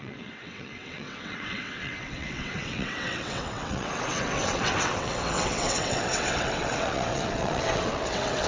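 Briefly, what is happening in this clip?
Twin-engine business jet landing.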